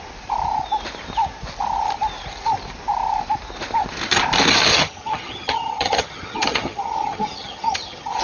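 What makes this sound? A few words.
bird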